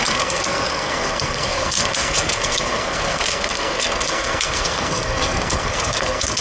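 Bicycle rolling along a rough paved trail: steady tyre hiss with irregular small clicks and crackles from grit under the tyres and rattles of the bike.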